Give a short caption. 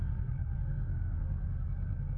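A motor vehicle running steadily, a loud low rumble with a hum over it.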